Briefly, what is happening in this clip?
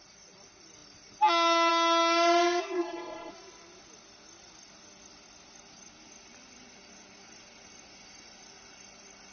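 Vande Bharat Express train horn sounding three single-pitched blasts.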